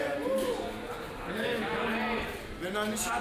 bahnhof / station alexanderplatz - saturday night ambience
bahnhof / station alexanderplatz, saturday night ambience, rude atmosphere, soccer fans shouting and singing
Berlin, Germany, 9 January 2010, 23:00